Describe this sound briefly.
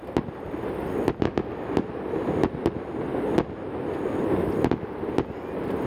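A fireworks display: aerial shells bursting one after another in a rapid, uneven stream of sharp bangs, with a rolling rumble between them as the booms echo off the surrounding mountains.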